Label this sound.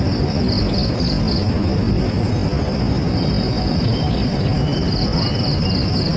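insects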